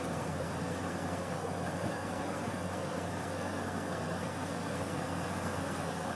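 Land Rover engine running steadily while driving, heard from inside the cab, with an even low drone and steady road noise.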